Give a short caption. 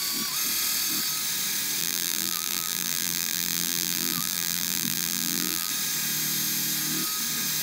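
Small rotary tool with a brush attachment running at a steady high whine as it scrubs rust off a pocket-knife blade.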